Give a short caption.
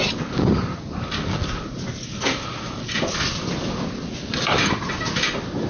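Chef's knife cutting Brussels sprouts on a cutting board: a handful of sharp knocks of the blade on the board, with lighter handling and rustling between.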